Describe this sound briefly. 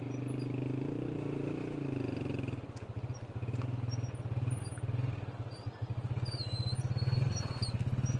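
Small motorcycle's engine running as it rides slowly down a steep track of loose rock.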